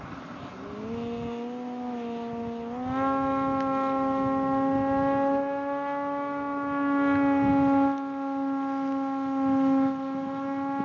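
Electric outrunner motor and propeller of a quarter-scale SIG Piper Cub RC plane in flight: a pitched hum that comes in about half a second in and climbs in two steps as the throttle is opened. It then holds a steady pitch, growing louder in the middle as the plane passes.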